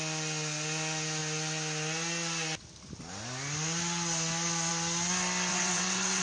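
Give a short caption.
Chainsaw cutting into a tree.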